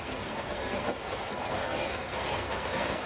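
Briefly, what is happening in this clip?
RedHen diesel railcar running along the track, heard from inside the driver's cab: a steady engine and running drone with the wheels clicking over the rails now and then.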